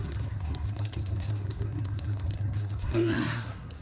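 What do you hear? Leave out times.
Small gas engine of a portable band sawmill running steadily.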